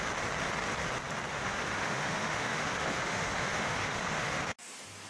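Steady rushing noise of muddy floodwater pouring over and around a bridge, mixed with rain. It cuts off abruptly near the end, leaving a faint low hum.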